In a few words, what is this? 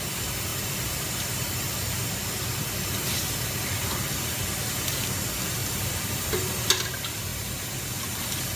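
ladle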